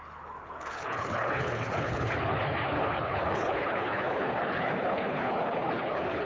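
Jet roar of a BAe Hawk T.1's Adour turbofan in a low, fast flypast. It swells sharply about half a second in, then holds as a steady, loud roar.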